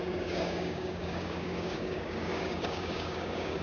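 Canal barge's diesel engine running with a steady low drone.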